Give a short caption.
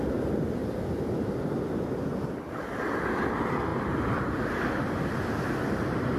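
Sea waves rushing and wind buffeting the microphone aboard a small motor boat, with the boat's engine running underneath.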